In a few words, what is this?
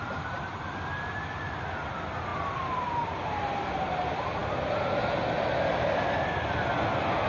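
police siren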